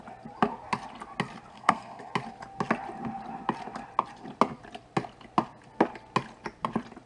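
A spoon repeatedly knocking and scraping against the sides of a mixing bowl as cubed raw fish is stirred in vinegar, in uneven clicks about two a second.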